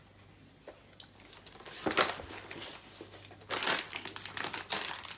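Plastic candy bag crinkling and rustling as a hand reaches into it. It comes in short bursts from about one and a half seconds in, busier over the last two seconds.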